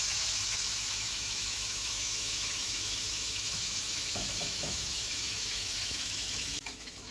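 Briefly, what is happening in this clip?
Steady kitchen hiss of a running tap and food frying in oil in a pan.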